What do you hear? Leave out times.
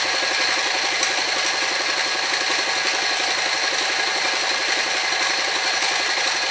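Grizzly mini mill's spindle motor running steadily, driving a flycutter held in a 3D-printed PLA MT3 collet while facing aluminum.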